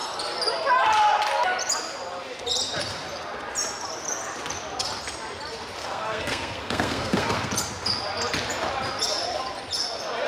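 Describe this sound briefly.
Live indoor basketball game: a ball bouncing on a hardwood court amid indistinct shouts and calls from players and spectators, with the echo of a large sports hall.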